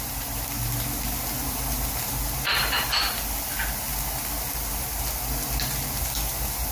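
Two quick knocks of a utensil against a nonstick frying pan about three seconds in, with a couple of fainter ticks later, over a faint steady low hum.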